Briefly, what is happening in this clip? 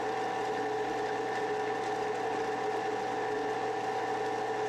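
Drill press running at a steady speed while a twist drill cuts a hole into a block of aluminum: a steady motor hum with several held tones that does not change.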